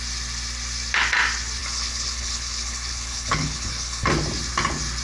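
Diced onion and ground garlic sizzling in hot oil in a metal pot. Two sharp knocks come a little over half a second in; from past halfway a spatula stirs, scraping the pot in short strokes about every half second.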